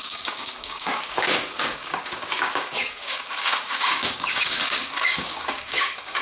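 A glue tape runner ticking in a quick, even run as it is drawn along the paper, then irregular crinkling and rustling of glossy printed paper as the chip bag is handled and folded.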